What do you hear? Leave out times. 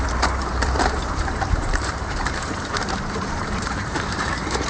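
Mackerel fillets sizzling faintly in olive oil on foil over charcoal, with a few light clicks and scrapes of metal tongs as the fish are turned.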